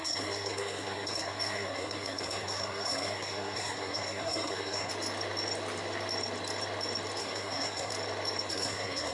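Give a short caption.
Milling machine spindle running steadily with a coaxial indicator in it, and sharp taps of a mallet on the workpiece as it is knocked into centre on the rotary table.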